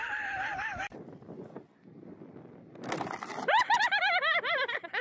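A high, wavering human cry that cuts off about a second in. Near the end comes a louder high-pitched voice warbling rapidly up and down.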